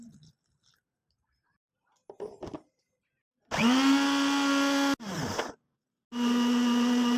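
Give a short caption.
Anex electric blender grinding green chillies and fresh herbs.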